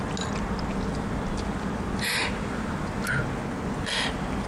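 Noodles being slurped from a bowl: three short slurps about a second apart, over faint room tone.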